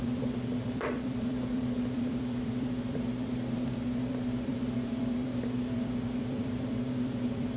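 A steady low hum from a small fan or other electrical device. A sharp click comes about half a second in, and a fainter tick near the end.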